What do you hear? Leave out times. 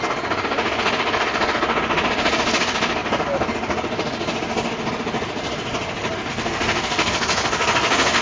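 Southern Pacific 4449, a 4-8-4 steam locomotive, approaching with a rapid run of exhaust chuffs that grows steadily louder.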